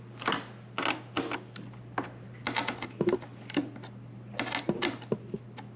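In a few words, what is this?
screwdriver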